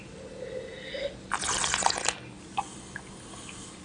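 A quiet sip of red wine from a glass, drawn in with a short slurp about one and a half seconds in, followed by soft breathing as it is tasted.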